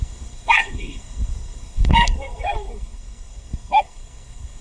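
Small dog giving three short, high-pitched barks, the loudest about one and a half seconds in trailing into whiny yelps: agitated barking at a hamster hidden in its blanket.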